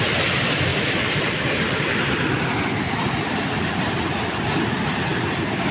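Muddy flash-flood water rushing across open ground and pouring down a rocky channel in a loud, steady rush. About two to three seconds in, the higher hiss fades and the rush turns lower.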